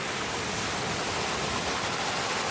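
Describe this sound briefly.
Small sea waves breaking and washing up a sand-and-pebble beach.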